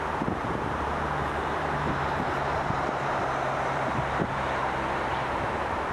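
Freight train rolling away along the track: a steady rushing noise of steel wheels on rails with a low hum underneath. Near the end the rolling noise drops and wind buffets the microphone.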